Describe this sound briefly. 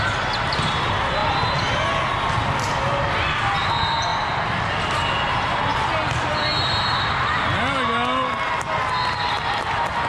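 Busy volleyball hall: a steady hubbub of many players' and spectators' voices, with frequent sharp hits of volleyballs being struck and bouncing on the court floor, echoing in the large hall.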